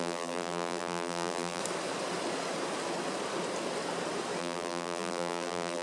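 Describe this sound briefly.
Mountain stream running over rocks: a steady, even rush of water.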